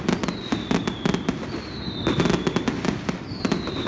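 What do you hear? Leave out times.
Fireworks display at full intensity: a dense, unbroken run of shell bursts, bangs and crackles.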